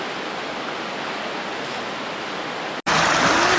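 Steady wash of floodwater and outdoor noise. About two and a half seconds in it cuts abruptly to louder rushing floodwater, with a person's voice.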